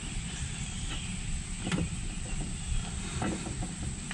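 A few faint light clicks as the standby magneto's connecting shaft on a Rolls-Royce 20/25 is pressed in and turned by hand, seeking its single indexing tooth so the magneto engages in time with the engine. A steady high thin whine sounds underneath.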